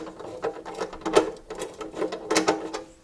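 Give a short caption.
Small electric screwdriver running steadily with clicks and rattles, backing a screw out of the motorcycle's aluminium belly-pan plate.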